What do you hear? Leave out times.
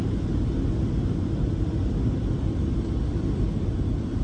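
Cabin noise inside a Boeing 737-700 during its descent to land: a steady low rumble of its CFM56-7B turbofan engines and airflow, with a faint steady tone.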